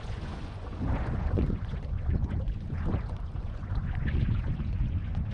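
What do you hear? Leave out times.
Wind buffeting the microphone in uneven gusts, over harbour water washing against the sandstone rocks.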